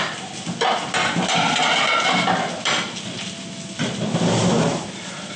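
A utensil scrapes and knocks against a frying pan in irregular strokes while breaded nuggets are lifted out of the hot fat, which sizzles underneath.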